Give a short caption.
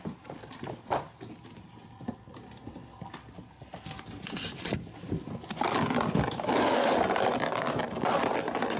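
Kittens at play with a plastic ball-track toy: a ball rattling round the track, with irregular clicks and knocks and several louder bursts of scrabbling noise.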